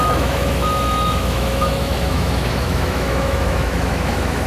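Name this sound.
backup alarm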